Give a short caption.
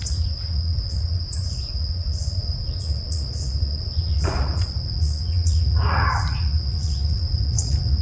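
Insects droning with a steady high-pitched tone, with short high chirps repeating over it and a low rumble underneath.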